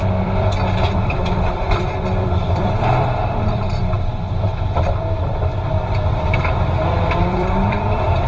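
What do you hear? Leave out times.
Turbocharged Toyota 2JZ straight-six with a T78 turbo revving hard while drifting, heard loud from inside the cabin. Engine pitch rises and falls again and again.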